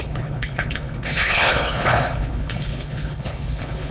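Pre-workout powder being stirred into water in a glass mason jar, the stirrer tapping and clinking against the glass, with a short loud hiss of noise about one and a half seconds in.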